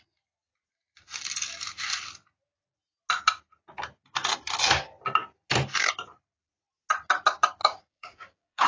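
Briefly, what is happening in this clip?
Plastic and wooden toy cutting fruit being handled: repeated short rasping rips as the hook-and-loop-joined halves are pulled apart, mixed with clicks and knocks of the pieces and the wooden toy knife against a wooden cutting board.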